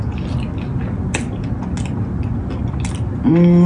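Close-mic mouth sounds of chewing a bite of egg roll, with small wet clicks. Near the end, a loud closed-mouth "mmm" hum of enjoyment, held steady for under a second.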